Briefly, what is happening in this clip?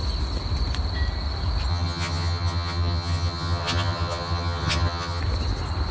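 Crickets chirring steadily in one high, unbroken tone, over a low rumble, with a few faint clicks.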